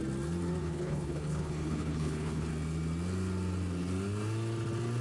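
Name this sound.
snowmobile engine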